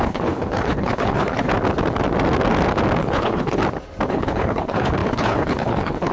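Wind rushing and buffeting on the microphone in the cab of an SD40-2 diesel locomotive on the move, over the running of the locomotive. The rush dips briefly about three and a half seconds in.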